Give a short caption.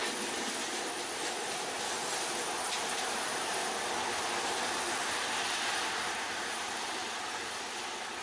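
Express train's AC three-tier LHB coaches rolling past on the rails, the wheels clattering over rail joints with a few sharp knocks and some thin high wheel squeal.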